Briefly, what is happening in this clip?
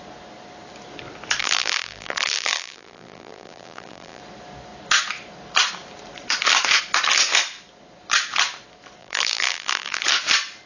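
Tokyo Marui Glock 26 and Glock 17 airsoft gas-blowback pistols dry-fired in turn: a series of sharp clicks, often in quick pairs, as each hammer snaps forward onto the knocker. The Glock 17's click is duller, which is typical of a fatigued hammer spring that no longer strikes the valve knocker hard enough to cycle the blowback reliably.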